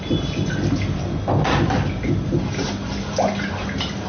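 Milk being poured into a saucepan of butter-and-flour roux while a wooden spoon stirs and scrapes the pan, with one sharp knock about one and a half seconds in.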